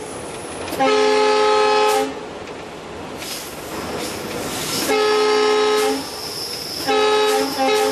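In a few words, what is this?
train horn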